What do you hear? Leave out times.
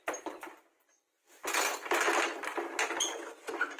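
Household handling noise as a curtain is pushed aside and a wooden door is handled: rustling with light clicks, knocks and a few short metallic clinks.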